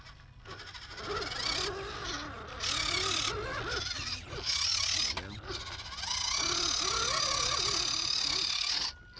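Electric motor and gearbox of a WPL RC truck whining under throttle. The pitch wavers up and down, and the whine surges and cuts out briefly several times as the throttle is worked.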